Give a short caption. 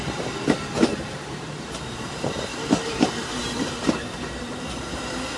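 Metra commuter train's stainless-steel bilevel gallery cars rolling past close by: a steady rumble with sharp wheel clacks over rail joints.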